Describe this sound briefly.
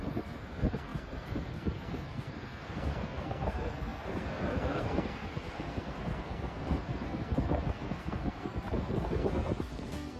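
Gusty wind buffeting the microphone, rising and falling in irregular gusts, over the steady rush of a large waterfall, Gullfoss.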